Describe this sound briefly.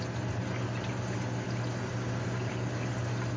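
Saltwater aquarium sump running with its protein skimmer on: steady trickling and splashing water over a constant low hum.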